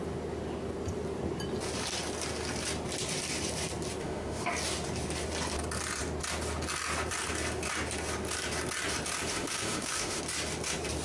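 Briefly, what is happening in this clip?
Kitchen food preparation: a utensil scraping and clicking against cookware in a quick, irregular run.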